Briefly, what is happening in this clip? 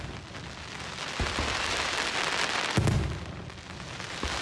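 Daytime fireworks: aerial shells bursting with a series of sharp separate bangs, a short lull.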